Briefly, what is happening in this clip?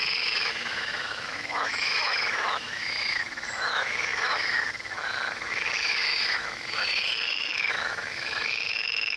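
A chorus of many frogs croaking, their calls overlapping without a break and swelling and dipping in loudness.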